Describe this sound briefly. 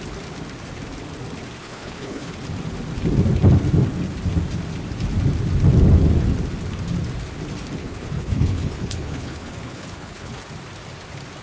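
Steady rain with rolling thunder.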